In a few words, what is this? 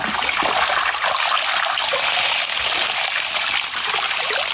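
pouring water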